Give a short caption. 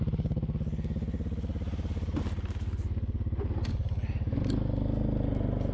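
A small gasoline engine running steadily.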